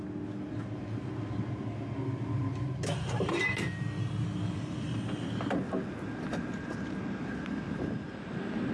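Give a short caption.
Passenger train running into its terminus, heard from on board.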